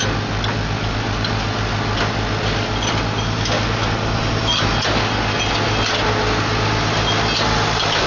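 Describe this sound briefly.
Farm tractor's diesel engine running steadily.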